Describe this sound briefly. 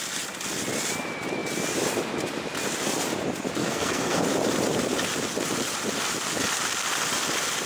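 Wind rushing over the camera microphone during a fast run down a groomed ski slope, with the steady hiss and scrape of sliding on packed snow.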